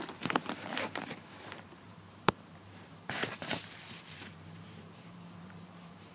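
Clear plastic parts bag crinkling as it is handled, with a quick run of small crackles and clicks at the start, one sharp click about two seconds in, and another short rustle a second later.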